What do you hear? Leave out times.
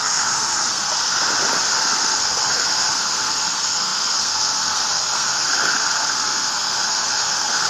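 Steady rush of airflow over a wing-mounted camera on a Marquart MA-5 Charger biplane in flight: a hissing wind noise with a faint steady whine.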